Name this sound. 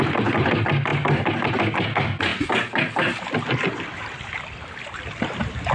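pole splashing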